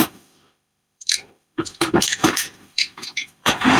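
Shrink-wrap on a cardboard collectibles box crinkling and crackling as hands turn the box over and pull at the wrap. The crackles are irregular, starting about a second in and growing thicker near the end.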